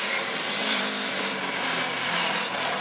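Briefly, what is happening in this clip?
Rally car engines revving hard on a special stage, the pitch rising and falling over and over as the driver shifts and lifts.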